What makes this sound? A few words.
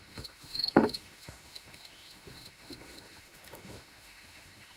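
bamboo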